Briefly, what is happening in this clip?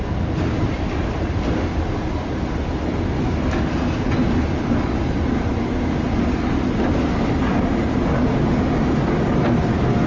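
Heritage diesel locomotive running with a heavy, steady engine sound and train noise on the rails.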